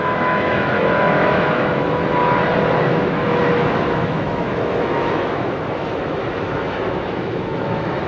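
Airbus A380's four turbofan engines running at takeoff power during the takeoff roll: a steady jet roar with a high whine from the fans, easing slightly in loudness in the second half.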